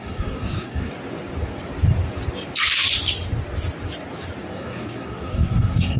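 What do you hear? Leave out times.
A man eating rice and curry with his fingers.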